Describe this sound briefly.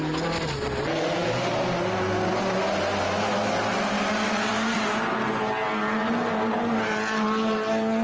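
Rallycross car engines revving hard, pitch climbing and dropping with gear changes and throttle.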